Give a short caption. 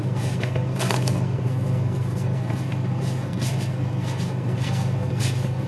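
Hands kneading bread dough in a large plastic tub while flour is worked in, making irregular scuffs and squishes of dough against the plastic.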